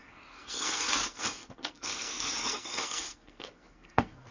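Hot ramyeon noodles slurped into the mouth in two long draws, about a second in and again at two seconds, then quieter chewing, with a short knock near the end.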